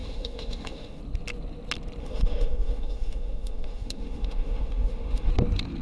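Knocks and clatter on a plastic fishing kayak's hull and deck as a small fish is swung aboard on the line and handled, with two sharp thumps, about two and a half and five and a half seconds in, over scattered clicks of tackle and a low rumble of wind and water.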